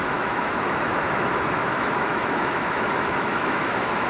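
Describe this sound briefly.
A flock of elegant terns calling.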